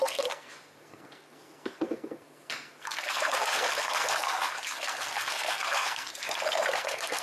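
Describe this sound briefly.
Paper pulp beater running.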